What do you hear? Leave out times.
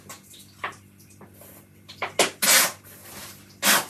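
Irregular short knocks and clatters of kitchen items being handled, with gaps between them.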